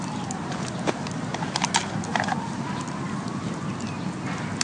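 Wood campfire crackling with irregular sharp pops, over a faint whistling tone that falls in pitch near the start and slowly rises again midway.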